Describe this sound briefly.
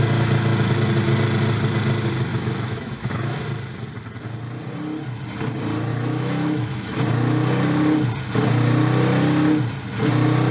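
Honda CB350 racer's parallel-twin four-stroke engine running on a stand.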